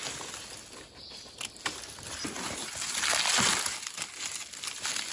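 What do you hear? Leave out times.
Dry leaf litter rustling and crackling as gloved hands dig around a wild mushroom and cut it free with a knife.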